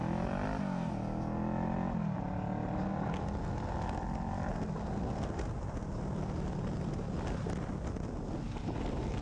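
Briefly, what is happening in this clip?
Motorcycle engine pulling away.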